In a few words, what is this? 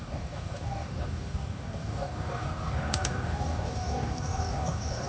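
rooster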